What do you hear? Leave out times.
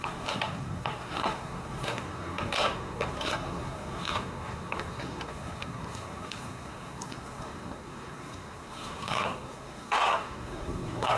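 Kitchen knife chopping herring fillets into small pieces on a cutting board: irregular taps of the blade against the board.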